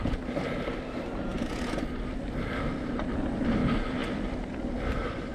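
A mountain bike descending a dirt trail: steady wind noise on the microphone and tyre roll, with scattered clicks and rattles from the bike.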